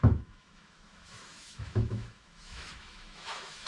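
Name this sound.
cardboard box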